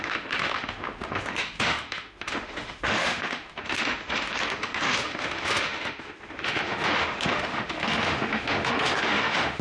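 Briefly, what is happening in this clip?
Clear plastic bags and packaging around sneakers being handled, rustling and crinkling in irregular bursts, with scattered taps and thuds.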